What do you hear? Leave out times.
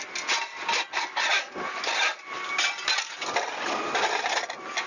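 A demolition excavator runs steadily while its grapple drops a small steel safe onto a concrete foundation edge; the safe slams down several times as sharp metal-on-concrete impacts until its door breaks off.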